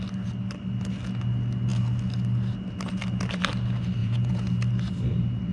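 Blue painter's tape crinkling and crackling as it is handled and peeled away from freshly applied duct mastic, with a cluster of crackles about two and a half to three and a half seconds in, over a steady low hum.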